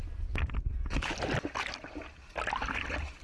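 Splashing sea water as a swimmer goes into the sea and churns the surface right beside the microphone, in irregular loud bursts that die down near the end.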